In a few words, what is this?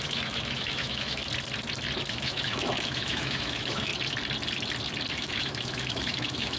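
frying oil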